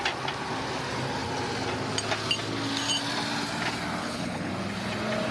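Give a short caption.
Racing-car wheel change.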